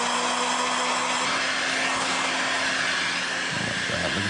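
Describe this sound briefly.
Heat gun switched on.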